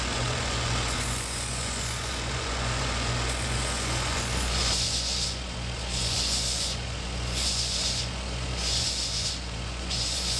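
Combination belt and disc sander running with a steady motor hum while a square wooden blank is ground round. From about halfway on, the blank is worked on the belt in repeated strokes, each giving a rasping surge about once a second. The hum cuts off just before the end.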